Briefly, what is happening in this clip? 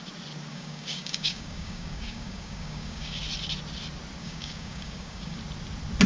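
Light clicks and taps of jumper-wire connectors being handled and pushed onto an Arduino Nano's header pins.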